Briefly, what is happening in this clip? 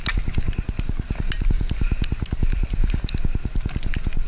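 Skis gliding and scraping over fresh snow, with scattered crackling clicks, over a low, surging rumble of wind on the microphone.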